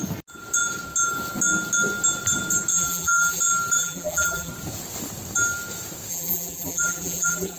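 A livestock bell clinking in quick, irregular strokes of one ringing pitch, about three a second, for the first half. After that it gives only a few scattered strokes.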